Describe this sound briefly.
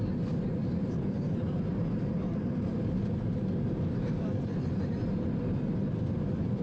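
Airbus A320 airliner heard from inside the passenger cabin as it rolls along the runway: steady, loud engine and rolling noise, mostly low-pitched, with a faint constant hum in it.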